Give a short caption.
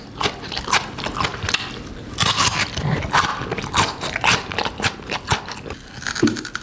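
Loud, close crunching and chewing as large chunks of white radish are bitten off and eaten, with many crisp crunches one after another.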